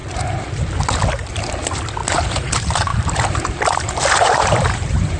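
Water splashing and sloshing in short, sharp bursts, with a longer splashy stretch about three and a half seconds in, over a low rumble of wind on the microphone.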